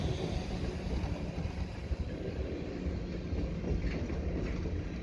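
Freight train cars, boxcars and tank cars, rolling across a railway overpass: a steady low rumble with a few faint clacks from the wheels about halfway through.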